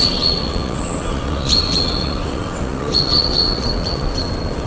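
Small songbird calling: high, thin whistled notes in three spells, the longest held for almost two seconds near the end, over a steady low background hum.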